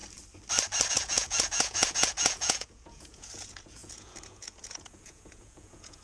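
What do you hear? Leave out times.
Airsoft electric M14 rifle firing rapid full-auto bursts, the motor whining under a quick string of clacks.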